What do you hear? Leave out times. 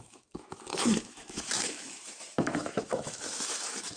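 Clear plastic shrink wrap being torn off a cardboard box: a few sharp rips.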